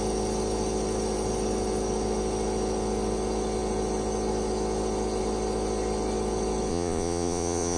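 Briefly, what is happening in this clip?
Compressor nebulizer running with a steady, unchanging buzzing hum.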